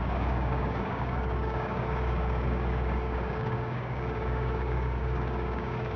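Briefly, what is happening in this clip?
Loud, steady industrial machinery noise.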